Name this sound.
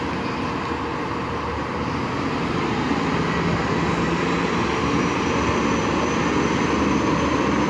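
bus engine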